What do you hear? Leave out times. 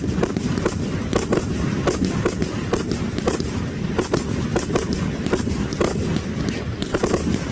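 Fireworks display.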